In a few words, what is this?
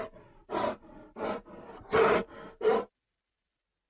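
bear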